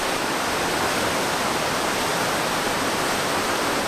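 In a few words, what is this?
rapids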